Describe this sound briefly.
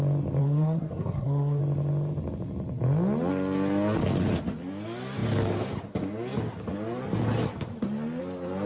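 Nissan Skyline R32 GT-R's twin-turbo straight-six idling.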